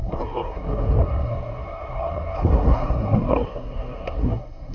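Electric trolling motor whining: the whine rises in pitch as it speeds up, holds steady, drops lower about three and a half seconds in, and stops shortly after. Wind noise on the microphone and water lapping against the hull run underneath.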